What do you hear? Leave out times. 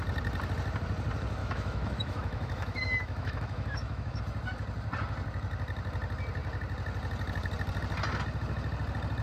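John Deere 420C crawler tractor's two-cylinder engine running steadily as the crawler is driven.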